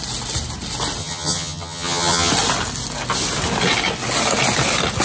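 Takeout food packaging, styrofoam clamshell boxes and plastic, being handled and shifted: irregular rustling and crinkling with small knocks.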